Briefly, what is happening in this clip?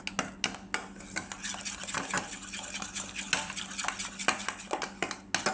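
Metal spoon stirring and scraping a thickening milk-and-cornstarch cream in a stainless steel saucepan: continuous quick strokes with small clinks against the pan, kept going without stopping while it cooks over the burner. A steady low hum runs underneath.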